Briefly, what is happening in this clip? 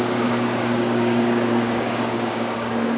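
A steady low hum made of a few held tones.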